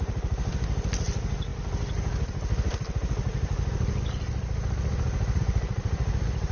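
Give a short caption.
Trials motorcycle engine running as it rides a rough dirt trail, heard from the onboard camera with a heavy, uneven low rumble. A thin, very high squeal comes and goes over it, wavering in pitch.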